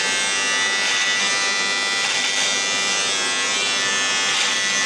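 Remington electric beard trimmer buzzing steadily as it is worked over the beard, with a few brief raspy surges as it cuts through the hair.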